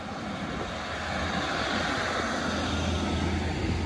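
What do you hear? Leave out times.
Class 150 diesel multiple unit running past the platform.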